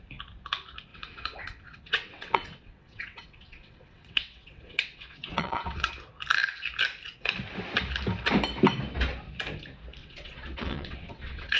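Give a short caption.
Close-up sounds of eating cooked crab by hand: shell cracking and being picked apart, with sucking and smacking at the meat, as an irregular run of crackles and clicks.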